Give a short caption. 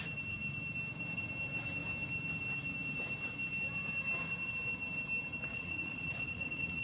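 Cicadas in the surrounding forest droning a steady, unbroken high-pitched whine, over a low background rumble.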